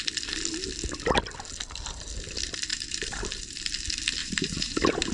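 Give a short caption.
Underwater sound picked up by a diver's camera: water sloshing and gurgling around it, with scattered sharp clicks and a few low surging swells.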